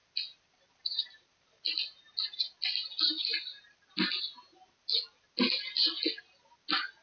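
Computer mouse buttons clicking at an uneven pace, about a dozen short, faint clicks, several in quick pairs like double-clicks while opening folders.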